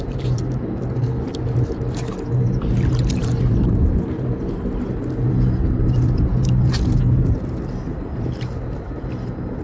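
Hands working in shallow water and sandy mud while clam digging: scattered clicks, scrapes and small splashes over a steady low rumble that drops away about three-quarters of the way through.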